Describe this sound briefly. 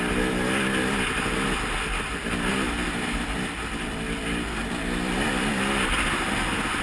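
Off-road motorcycle engine racing over rough ground, its revs rising and falling over and over, with a steady rushing noise underneath.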